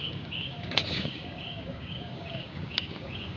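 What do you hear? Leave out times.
Birds calling: a dove coos in low, repeated notes while another bird chirps in a steady series of short, high notes. A few sharp clicks are scattered through.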